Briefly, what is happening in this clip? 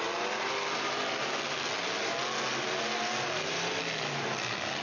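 Demolition derby car engines revving hard, several at once, their pitch rising and falling over one another above a constant loud din.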